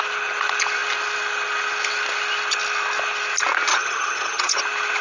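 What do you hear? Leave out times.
A steady faint hum with scattered sharp clicks and light knocks.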